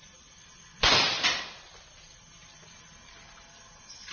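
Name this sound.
pistol shot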